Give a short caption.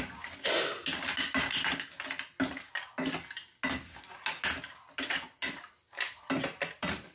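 Wooden spoon stirring mussels and shrimp in a frying pan, irregular knocks and clacks of the spoon against the pan and the mussel shells.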